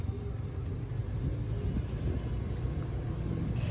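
Steady low rumble of slow, congested city street traffic, cars and motorbikes.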